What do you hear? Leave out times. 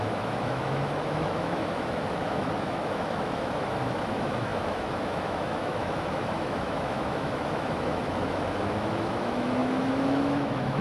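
Steady noise of a flowing stream.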